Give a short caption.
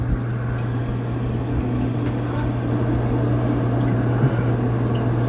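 Aquarium filter running: water trickling and dripping over a steady low hum.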